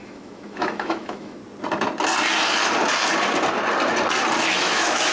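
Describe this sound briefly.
Technofix Coney Island tin toy roller coaster running.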